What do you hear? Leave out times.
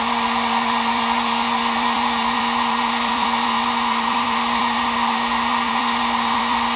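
Heat gun running, a steady fan-motor whine over a rush of hot air, shrinking heat-shrink tubing over soldered LED wires.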